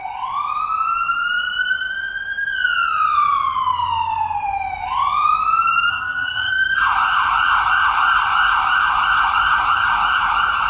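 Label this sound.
siren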